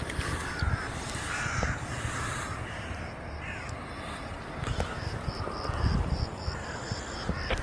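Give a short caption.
Crows cawing repeatedly, several harsh calls in runs, over steady outdoor background noise, with a few low bumps on the microphone.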